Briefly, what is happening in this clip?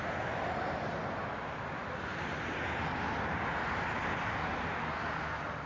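Steady rushing outdoor noise that swells and fades in slow waves, with a faint low hum in places.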